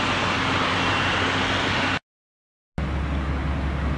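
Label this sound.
traffic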